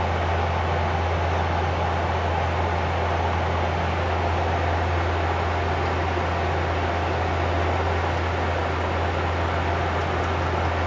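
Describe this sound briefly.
Cockpit noise of a Bombardier Q400 turboprop airliner in cruise: a strong, constant low hum from its Pratt & Whitney PW150A turboprops over an even rush of air, holding steady throughout.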